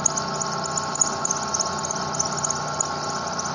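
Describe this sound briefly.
Lagun vertical milling machine's spindle running steadily with a gear whine, while a fly cutter takes a light hand-fed finishing pass, about ten thousandths deep, across aluminum plate.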